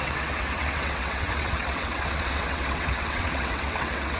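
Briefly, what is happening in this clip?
Steady rushing of running water from a stream.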